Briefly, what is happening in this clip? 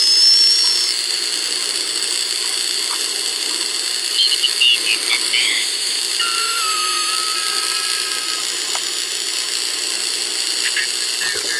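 Homebrew two-transistor regenerative receiver tuned to the 40-metre band playing through its speaker: steady shortwave static and hiss, with heterodyne whistles that slide in pitch as it is adjusted.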